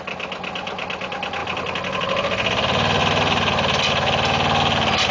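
Arctic Cat 700 diesel ATV's twin-cylinder diesel engine running with a rapid even clatter, growing louder about one and a half seconds in as it pulls away under load towing a beech sawlog on a logging arch. Two short sharp knocks come near the end.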